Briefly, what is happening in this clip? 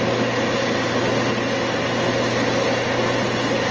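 Metal lathe running steadily at about 700 rpm as a high-speed steel tool, fed by hand, takes the final cut on an aluminum workpiece: an even whir with a low hum and a few faint steady tones.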